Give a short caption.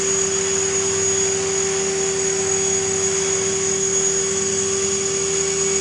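Align T-REX 500 electric RC helicopter hovering: a steady whine from its motor and drivetrain over the buzz of the spinning rotor blades, holding an even pitch and level throughout.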